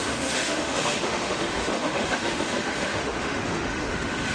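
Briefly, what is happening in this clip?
Freight cars (tank cars, flatcars and covered hoppers) rolling past at close range: a continuous rumble of steel wheels on rail with rapid clicks over the rail joints.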